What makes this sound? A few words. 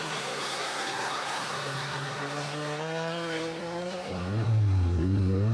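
race car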